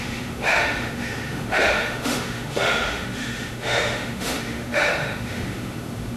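A man breathing hard, with heavy breaths about once a second. He is winded from jump-rope double unders.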